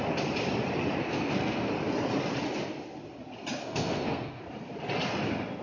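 Electric ground-grid bumper cars running over the metal floor, a steady rolling rumble with several sharp knocks through the middle and latter part.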